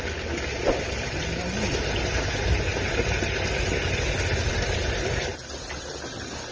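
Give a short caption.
A steady hiss of flowing river water over a low rumble.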